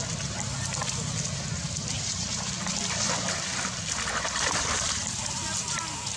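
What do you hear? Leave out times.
Water splashing and sloshing as a group of long-tailed macaques swim through a weedy pond, with scattered small splashes and clicks. A steady low hum runs underneath throughout.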